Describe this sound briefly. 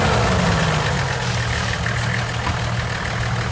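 Off-road 4x4's engine with the revs rising and falling a few times as it works over rough ground.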